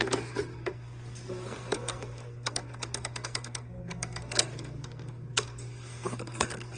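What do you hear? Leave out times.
Long fingernails tapping and clicking on hard plastic novelty telephones in irregular clusters of sharp taps.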